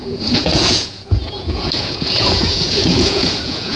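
Rustling and knocking of someone moving and getting up close to the recording device, with a dull thump just after a second in and a sharp click about two seconds in.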